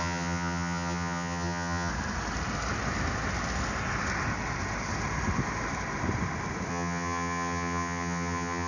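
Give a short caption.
Road noise inside a moving car's cabin: a steady rumble of tyres and engine.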